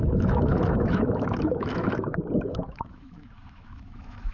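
Rush of bubbles and churning water heard through a submerged camera as a diver goes in, easing off about three seconds in to quieter water sloshing at the surface.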